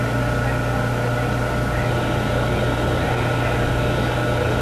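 A steady electrical hum with a thin higher whine over a soft hiss, unchanging throughout.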